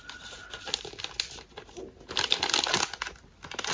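Thin clear plastic bag crinkling in the hands as a card in its envelope is pushed into it, in irregular bursts that are loudest about two to three seconds in.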